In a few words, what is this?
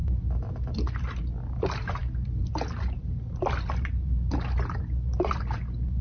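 liquid sloshing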